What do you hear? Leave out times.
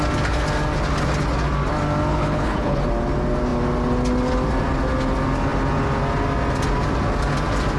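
BMW E36 rally car heard from inside the cabin at full pace on a gravel stage: the engine revs rise and fall again and again through gear changes and braking for corners, over the constant rattle of gravel striking the car.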